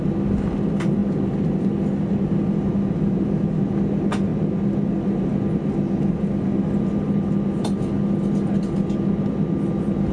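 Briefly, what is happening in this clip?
Airbus A320 cabin noise while taxiing: the jet engines at idle give a steady hum with a low drone, with a few faint clicks.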